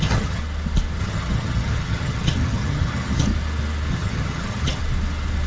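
Computer mouse button clicking, about eight faint, irregularly spaced clicks, pressed and released for each stroke drawn, over a steady low hum.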